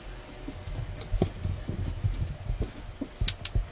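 Irregular soft thumps with a few sharp clicks, the handling and movement noise of someone moving about on a plywood crawlspace floor while filming.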